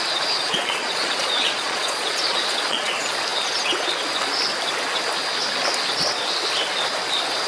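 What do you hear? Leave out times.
Many short, high bird chirps scattered throughout, over a steady rushing noise like running water and a steady high-pitched tone.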